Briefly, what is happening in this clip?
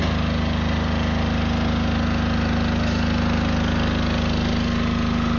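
Powerzone PDG 8700SS soundproofed diesel generator starting: a brief burst as it is cranked.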